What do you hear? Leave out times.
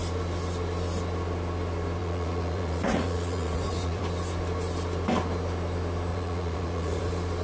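Electric dog grooming clippers running with a steady hum while cutting through a Yorkipoo's coat, with a rasping edge and a few sharp clicks.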